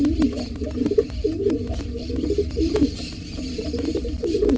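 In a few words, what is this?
pigeon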